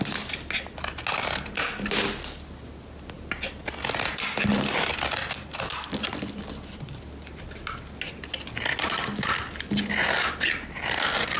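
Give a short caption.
A snap-off utility knife blade shaving and cutting a bar of dry soap: a crisp crackling crunch as brittle flakes break away.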